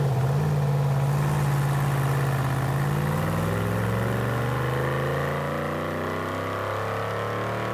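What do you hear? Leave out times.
Ultima RS's GM LS-series V8 running on a chassis dynamometer, held at a few steady engine speeds with sudden steps between them.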